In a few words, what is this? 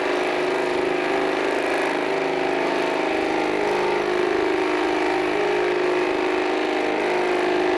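electric motor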